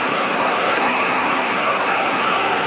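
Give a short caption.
The sea tractor's engine running steadily, heard from its open deck.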